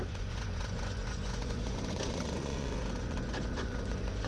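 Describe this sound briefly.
Racing kart engine running at a steady low idle.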